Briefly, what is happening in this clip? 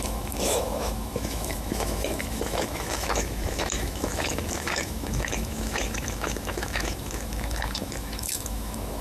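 Close-miked chewing of sushi rolls: irregular mouth clicks and smacks throughout.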